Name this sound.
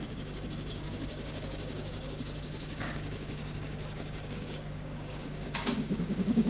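pen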